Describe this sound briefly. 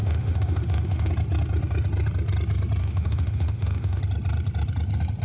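Exposed carbureted V8 of a hot rod coupe running loud with light revving, the car moving off.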